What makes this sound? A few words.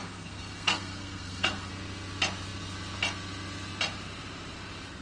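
construction machinery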